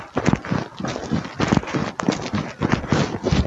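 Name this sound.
footsteps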